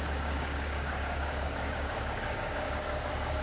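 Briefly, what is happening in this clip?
Crown school bus engine idling steadily.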